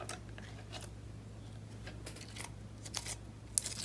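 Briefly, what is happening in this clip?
Plastic slime tub being twisted open and its lid lifted off.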